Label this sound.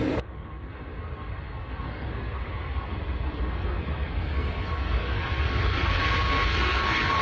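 jet engine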